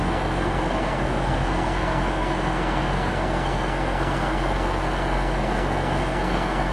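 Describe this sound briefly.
Diesel trains at a station, their engines running with a steady drone of several pitches.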